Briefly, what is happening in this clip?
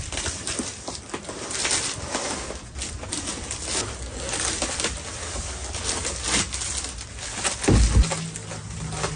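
Plastic wrapping being pulled from a cardboard shipping box and crinkling, with irregular rustling and several sharp knocks.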